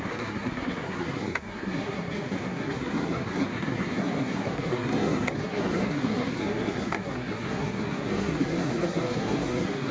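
Steady wind rushing over the microphone, with a few faint clicks.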